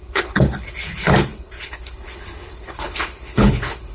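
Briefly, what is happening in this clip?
Steel C-clamp clinking and knocking as it is handled and tightened onto a small glued aluminium casting: a dozen or so scattered sharp metal knocks.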